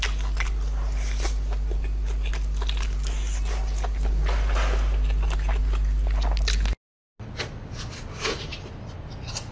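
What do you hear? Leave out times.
Close-miked mukbang eating sounds: chewing of grilled skewered food over a steady low hum. After a cut, quieter scattered sharp clicks and crackles follow.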